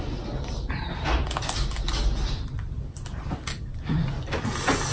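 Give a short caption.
Close-up eating sounds of crawfish being peeled and eaten by hand: scattered small shell cracks and clicks, soft sucking and chewing.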